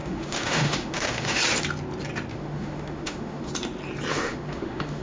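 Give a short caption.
Chewing and biting into pastrami sandwiches and fries close to the microphone.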